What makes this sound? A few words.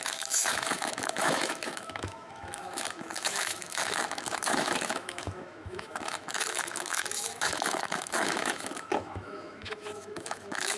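card pack wrapper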